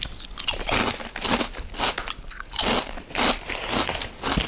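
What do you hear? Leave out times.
A person eating a crunchy snack picked from a packet.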